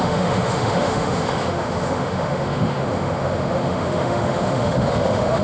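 Hi-rail maintenance pickup truck driving along the rails, a steady low rumble of its engine and wheels.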